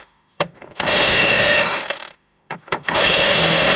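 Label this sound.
impact wrench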